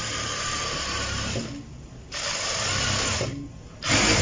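Jack F4 industrial straight-stitch sewing machine, driven by its built-in servo motor, stitching at high speed in three short runs that start and stop abruptly with brief pauses between. The last run is the loudest.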